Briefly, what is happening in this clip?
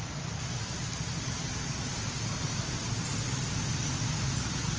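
Steady low rumble of outdoor background noise with a constant hiss.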